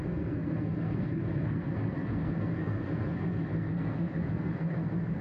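Indian Railways WDM-3D diesel locomotive running close alongside, its engine giving a loud, steady low drone.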